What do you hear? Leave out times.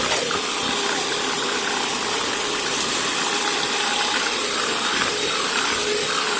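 Miyako electric hand mixer running steadily, its beaters whisking a thin batter in a plastic bowl, with a constant motor hum under the whir.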